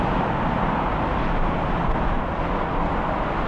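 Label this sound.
jet engine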